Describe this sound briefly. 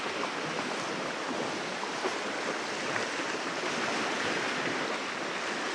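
Steady rush of lake water washing against the shore, with a few short sharp ticks over it.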